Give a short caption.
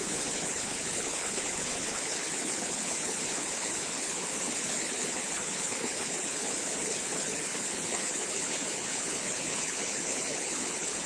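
Swollen, muddy river rushing over rock ledges: a steady, unbroken sound of fast white water.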